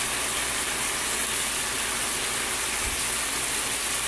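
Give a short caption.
Boneless chicken breasts frying in a pan, a steady sizzling hiss.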